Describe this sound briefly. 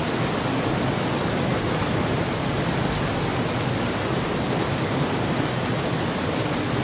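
Waterfall rushing, a steady, even noise that stays the same throughout with no distinct splashes or changes.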